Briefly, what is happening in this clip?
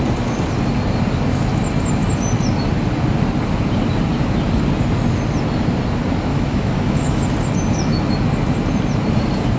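Steady low drone of brewery plant noise.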